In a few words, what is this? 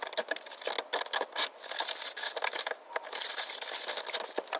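clicking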